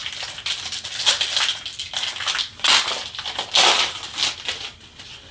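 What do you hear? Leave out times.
Trading-card pack wrapper crinkling and tearing as it is opened by hand, with a few light clicks of card handling first.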